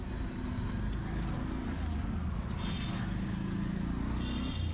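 Street traffic: vehicle engines running steadily, with a short high horn toot about three seconds in and another near the end.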